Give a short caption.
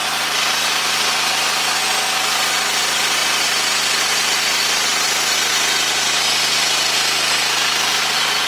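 Woodland Mills HM126 portable bandsaw mill, its gas engine running steadily under load as the saw head is pushed through a log, cutting a 2-inch-thick slab.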